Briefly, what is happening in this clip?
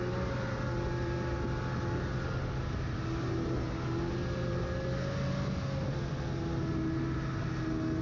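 Snowmobile engine running steadily while riding along a groomed trail, heard from aboard the sled.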